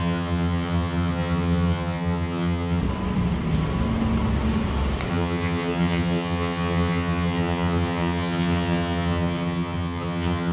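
Steady hum of road traffic, engines running, with a few faint ticks around the middle; the level eases off slightly near the end.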